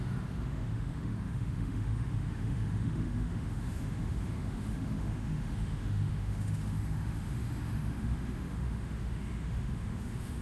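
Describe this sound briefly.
Steady low rumble of road traffic.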